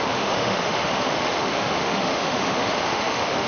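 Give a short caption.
Chicken slaughter-line processing machinery running, a steady, even rushing noise with no rhythm or change.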